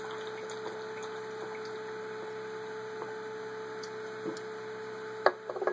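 Someone drinking from a can in long swallows, faint over a steady electrical hum, with a sharp click and a few smaller ones near the end.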